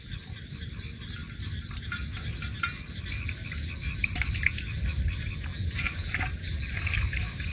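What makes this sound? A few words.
frogs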